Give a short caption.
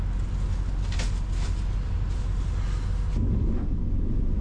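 Steady low drone of the trailer's refrigeration unit running, with scattered knocks and clatter as crates and a pallet are moved across the trailer floor.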